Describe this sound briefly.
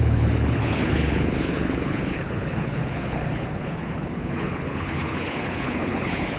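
Street traffic: vehicles driving past, with a steady background of engine and tyre noise.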